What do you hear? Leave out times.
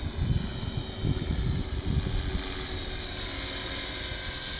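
Align T-Rex 450 Pro electric RC helicopter in flight.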